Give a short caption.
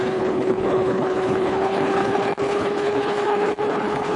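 Sport motorcycle engine at high revs on track.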